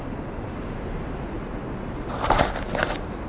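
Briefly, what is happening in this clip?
Crickets chirping steadily as a night ambience.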